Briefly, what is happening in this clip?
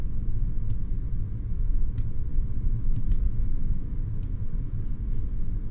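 Computer mouse clicking as keyframe handles are worked in editing software.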